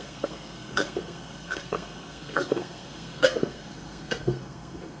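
A person gulping down a drink from a glass: a string of short swallowing sounds, about one or two a second.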